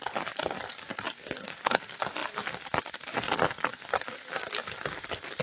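Footsteps of several people walking in sandals on a wet dirt lane: an irregular run of soft slaps and clicks, several a second.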